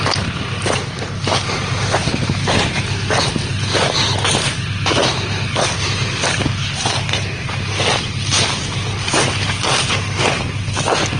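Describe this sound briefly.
Footsteps walking at a steady pace over dry soil and dry grass.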